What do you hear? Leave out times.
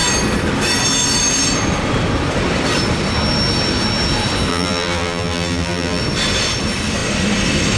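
Freight cars of a slow-moving train rolling past, with a steady rumble of steel wheels on the rails. A high-pitched wheel squeal comes and goes throughout.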